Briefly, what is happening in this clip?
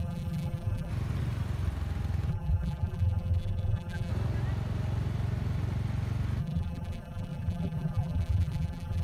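Steady low rumble of motorcycle and vehicle engines as a rally convoy of motorbikes and a pickup passes along the road.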